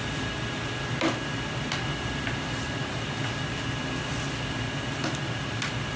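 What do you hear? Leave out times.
Butcher's knife knocking and tapping on a plastic cutting board while beef is cut into cubes: a handful of sharp knocks.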